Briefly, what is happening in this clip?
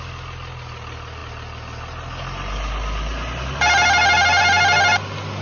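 Vehicle engine running, in three stretches split by abrupt cuts.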